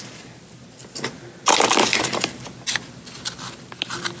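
Plastic candy packaging crinkling in the hands: one short crinkle about two seconds in, with a few faint rustles and ticks around it.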